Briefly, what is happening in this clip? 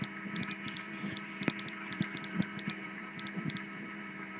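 Phone touchscreen keyboard tap clicks in quick runs with short pauses, as a message is typed, over a faint steady electrical hum.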